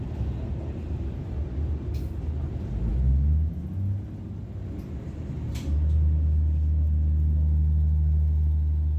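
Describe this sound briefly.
Cabin noise aboard a 2800 Class diesel multiple unit under way: engine and wheel-on-rail rumble.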